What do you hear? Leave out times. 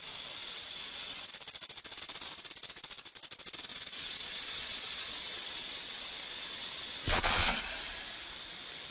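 Rattlesnake's tail rattle buzzing without a break: a dry, hissing rattle made of very rapid clicks, the snake's warning sound.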